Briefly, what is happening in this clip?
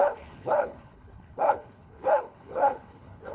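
Puppies barking and yipping as they play, short high-pitched barks.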